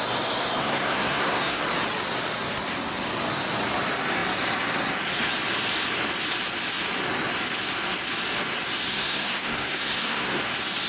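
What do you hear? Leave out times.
Oxy-fuel gas torch burning with a steady hiss as its flame heats a steel plate clamped in a vice.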